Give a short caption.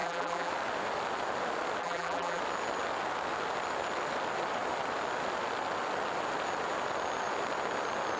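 Steady rush of airflow and pusher propeller heard from the onboard camera of an FPV Raptor electric model plane in level flight, with a thin high whine from its brushless motor that wavers slightly in pitch.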